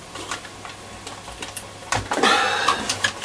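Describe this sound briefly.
Small clicks, taps and handling noises of fingers and pliers pulling lead connectors off a transistor radio's circuit board.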